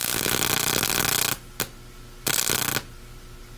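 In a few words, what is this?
electric arc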